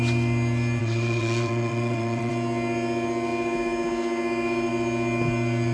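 Car lift's electric hydraulic pump motor running with a steady, even hum as it raises the car.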